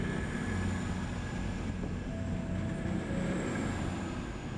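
CrossCountry Voyager diesel multiple unit moving past along the platform: its underfloor diesel engines drone steadily and loudly over the rumble of the wheels, with two short faint high tones about halfway through.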